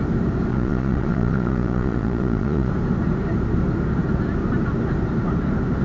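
Cabin noise of a jet airliner in flight, descending to land: a steady, low rumble of the engines and rushing air, heard from a window seat.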